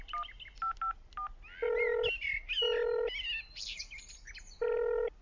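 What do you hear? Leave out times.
Phone keypad tones as a number is dialled: a quick string of short beeps.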